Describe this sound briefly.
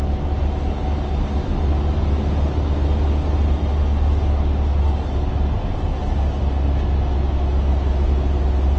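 Wrightbus GB Hawk single-deck bus under way, heard from inside the rear of the cabin: a steady low diesel engine drone with road and body noise.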